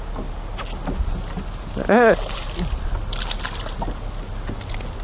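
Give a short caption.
Small boat sounds over steady low wind rumble: scattered light knocks of gear in the boat.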